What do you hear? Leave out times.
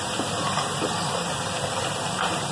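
Potato pakoras deep-frying in oil in a karahi.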